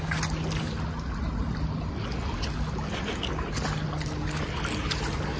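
Shallow creek softly trickling over stones, with a faint low steady hum underneath and a few light clicks.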